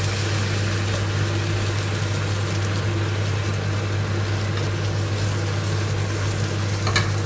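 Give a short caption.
Peppers, onion and tomato sauce sizzling in a pot while a spatula stirs them, knocking and scraping against the pot now and then.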